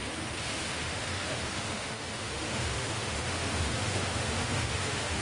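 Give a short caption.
Heavy rain pouring down steadily.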